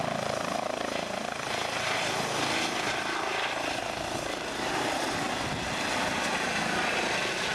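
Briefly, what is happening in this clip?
Eurocopter EC135 air-rescue helicopter running at high power.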